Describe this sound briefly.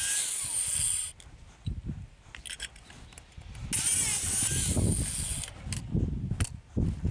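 Angle grinder in a cut-off stand, running and cutting through metal bar stock with its disc.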